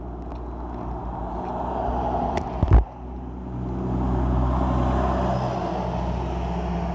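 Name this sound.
car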